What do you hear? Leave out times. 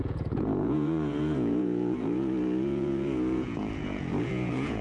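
Motocross bike engine being ridden hard.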